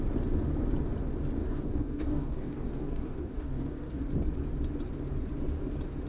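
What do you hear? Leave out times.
Steady rumble of a bicycle ride: tyres rolling on the asphalt cycle lane and wind on the microphone.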